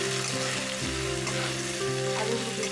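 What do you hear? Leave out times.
Diced potatoes sizzling as they fry in hot oil in a metal kadai, stirred with a metal spatula that scrapes and knocks against the pan now and then.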